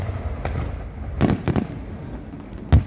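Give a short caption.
Aerial fireworks shells bursting in an irregular series of sharp bangs over a steady low rumble.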